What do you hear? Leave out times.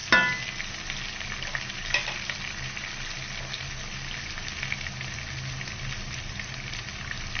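Sliced onions sizzling and crackling in hot oil, stirred with a wooden spatula, cooking lightly without browning.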